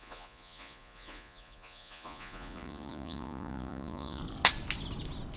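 A single shot from an Air Arms Ultimate Sporter pre-charged pneumatic air rifle, a sharp report about four and a half seconds in, fired at a perched collared dove. Under it, a steady engine hum that grows louder from about two and a half seconds in.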